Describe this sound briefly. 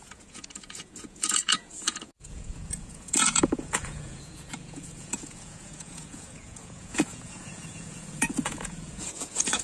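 Scattered metallic clinks and knocks of hand tools and engine parts as a Hero Honda Passion Pro engine is taken apart: cover, crankcase halves and gearbox shafts and gears being handled.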